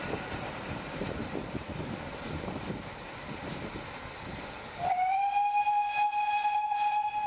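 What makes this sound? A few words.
train whistle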